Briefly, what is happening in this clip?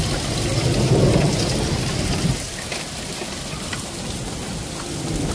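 Heavy rain and hail pouring down in a thunderstorm, a dense steady hiss with scattered ticks of hailstones.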